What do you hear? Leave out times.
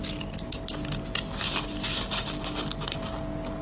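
Scissors snipping through folded paper, short crisp cuts in irregular runs with brief pauses between them.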